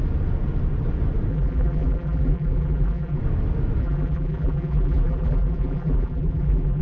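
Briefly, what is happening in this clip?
Car driving on a snow-covered road in a blizzard: a steady, loud low drone of road, engine and wind noise that does not change.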